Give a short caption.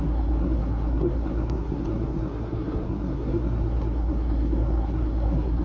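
Steady cabin drone of a Boeing 737-800 in flight, heard from a window seat beside its CFM56-7B turbofan engine: a deep, even rumble with a few steady low hums riding on it.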